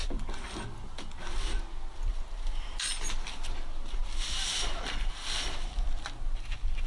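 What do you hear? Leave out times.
Handling of a side dump trailer's tarp and its steel roll-up tube.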